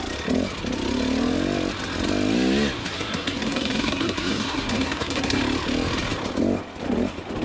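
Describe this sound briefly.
KTM 300 XC two-stroke enduro motorcycle engine revving up and down continuously as the bike is ridden over rough trail, with the clatter of the bike over roots and rocks.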